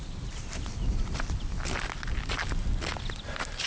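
Footsteps on grass: a scatter of short soft crackles over a steady low rumble.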